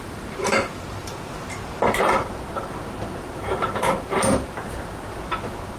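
Metal hand tools, pump pliers and an adjustable spanner, clicking and knocking against a crosshead tap and the ceramic basin while the tap is tightened back up: a handful of short sharp clicks, the loudest about four seconds in.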